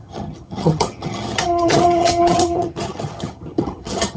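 Scissors cutting through packing tape on a cardboard box: a run of sharp snips, clicks and crackles, with a steady squeak lasting about a second in the middle.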